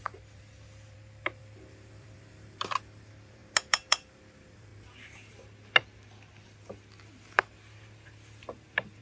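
Irregular sharp clinks and knocks of cooking utensils, some in quick runs of two or three, over a faint low steady hum. First a metal spoon in an aluminium pot of currant jam, then a wooden rolling pin on a wooden board as dough is rolled out.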